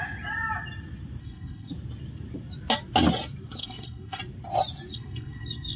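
Small birds chirping faintly and repeatedly, with a chicken's call fading out in the first second. A few sharp clicks and knocks, the loudest about three seconds in, come from a small knife and spoon working chillies against a cleaver blade on a wooden chopping block.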